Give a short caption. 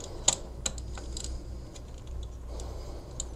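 Small screwdriver turning a terminal-block screw down onto a wire, giving a scatter of light, irregular clicks and ticks.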